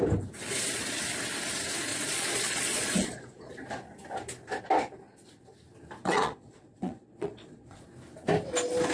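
Bathroom sink tap running for about three seconds, then shut off, followed by a few sharp knocks and clatters as things on the sink counter are handled and wiped.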